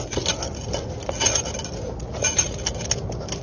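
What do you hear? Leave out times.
Irregular metallic jingling and clinking of a climber's gear, with knocks of hands and boots on the rungs of a metal wall-mounted ladder as someone climbs it.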